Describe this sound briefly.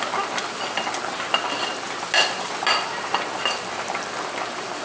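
Pork rib stew bubbling in a metal pot while a spatula scrapes sliced ginger off a plate into it.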